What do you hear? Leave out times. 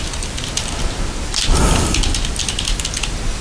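Computer keyboard typing: faint key clicks in a few short runs.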